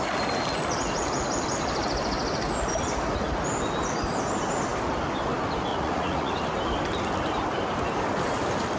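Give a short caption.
Steady rush of a river flowing over a shallow riffle, with a few faint high chirping trills over it.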